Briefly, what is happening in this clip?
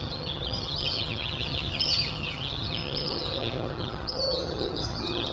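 Birds calling.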